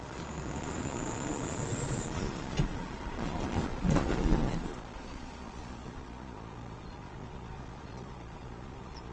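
Heavy vehicle's engine running in a steady low drone, heard from inside the cab, with a louder rushing noise that swells for about two seconds near the middle and then drops away.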